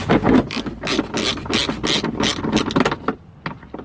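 Ratchet wrench clicking in quick bursts, about four a second, as a fastener on the car's heater unit is backed out; the clicking stops a little over three seconds in.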